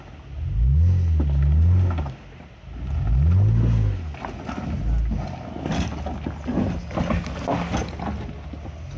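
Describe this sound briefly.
Rivian R1T electric pickup crawling down a rocky trail: rocks crunching and knocking under the tyres.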